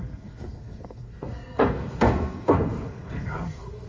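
Three sharp smacks about half a second apart, followed by a short voice.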